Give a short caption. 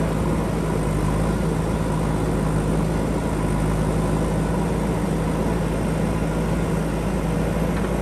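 JCB backhoe loader's diesel engine running steadily, a low even drone, while the rear backhoe arm digs into the hillside.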